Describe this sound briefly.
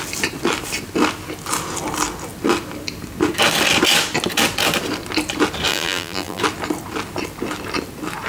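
Close-miked chewing of a person eating, wet mouth clicks and crunches, with a few louder sharp ones.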